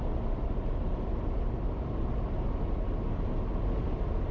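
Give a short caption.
Steady road noise from a car cruising at highway speed: tyre and wind rush over a low rumble, unchanging throughout.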